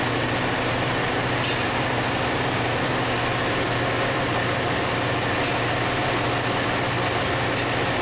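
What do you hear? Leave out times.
Ship's engine-room machinery running steadily: a loud, constant low hum with a few steady high whines on top and the odd faint tick.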